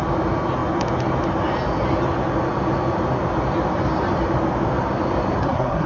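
Airliner's jet engines and rushing air as a steady drone heard inside the passenger cabin, with a constant hum underneath.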